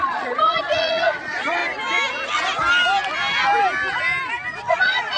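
Many overlapping voices of sideline spectators and young children, calling out and chattering with no single clear speaker, some shouts high-pitched.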